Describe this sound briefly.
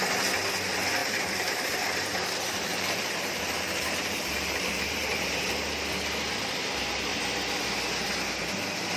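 Rice combine harvester running under load as it cuts standing rice: a loud, steady mechanical clatter over the engine's drone, heard close up from the operator's platform.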